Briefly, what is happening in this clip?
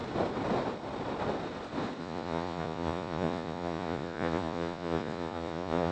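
Wind rushing and buffeting over an action camera's built-in microphone on a moving motorcycle at highway speed, mixed with the bike's running and road noise. A loud, unpitched rush that swells and dips irregularly.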